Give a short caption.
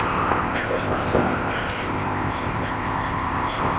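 Transit bus engine idling, a steady low hum heard at the open front door.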